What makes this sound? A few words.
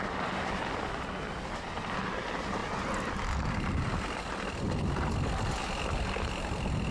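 wind noise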